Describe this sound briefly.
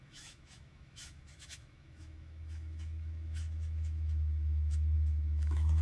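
Soft scratchy strokes of a size 10 round watercolor brush working wet ink across cold-press watercolor paper.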